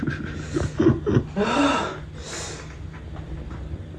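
A man breathing hard through the mouth, with about three loud, rushing exhales and a short grunt, from the burn of a super-hot chili chip he has just eaten.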